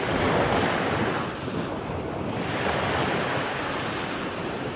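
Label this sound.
ambient soundscape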